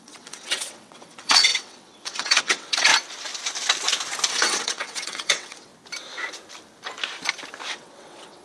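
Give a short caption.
Handling and movement noise from someone exploring with a handheld camera: irregular sharp clicks and knocks.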